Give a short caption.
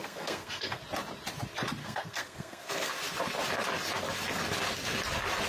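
Flatbread dough slapped from hand to hand as it is stretched thin for the tandoor, a quick, uneven run of sharp slaps.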